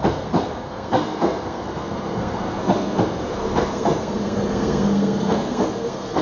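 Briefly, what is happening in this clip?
Hankyu 6000 series eight-car electric train passing slowly through a curved station.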